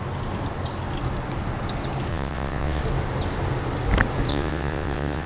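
Steady low rumble and hiss of a bicycle ride on a city street, with a few faint light rattles and a sharper click about three and a half seconds in.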